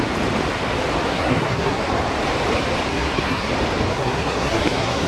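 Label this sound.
wind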